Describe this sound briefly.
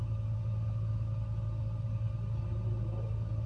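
Gas fireplace burning.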